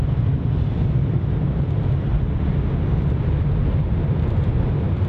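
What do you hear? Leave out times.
Ilyushin Il-76's four Soloviev D-30 turbofan engines giving a loud, steady, deep rumble as the aircraft climbs away at take-off power.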